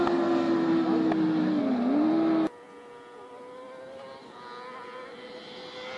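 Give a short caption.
Racing motorcycle engines at high revs on a circuit. A loud engine note falls in pitch as a bike goes by.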